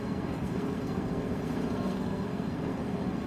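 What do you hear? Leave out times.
A UTDC CLRV streetcar running along the track, heard from inside the passenger cabin: a steady hum over the rumble of wheels on rail.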